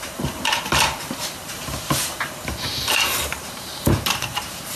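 Kitchen knife cutting a block of butter on a cutting board: a few scattered knocks and clicks as the blade meets the board, the loudest about half a second in and again about three and a half seconds in.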